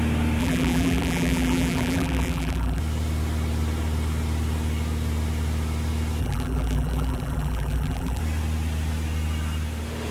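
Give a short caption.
Light aircraft's piston engine and propeller droning steadily, heard from inside the cockpit of a Van's RV homebuilt.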